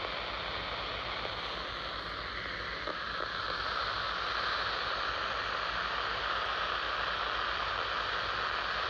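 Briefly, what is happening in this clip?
A scanner's speaker receiving the CB band on channel 5 (27.015 MHz).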